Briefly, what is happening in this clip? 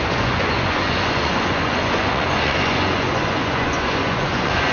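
Many small birds chirping, short high faint calls over and over, above a steady low background rumble and hiss.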